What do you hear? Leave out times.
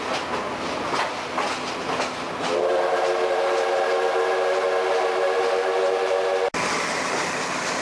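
Train wheels clattering over rail joints, heard from an open observation car, under a steady low hum.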